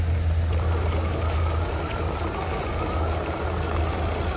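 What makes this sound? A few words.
RC car motor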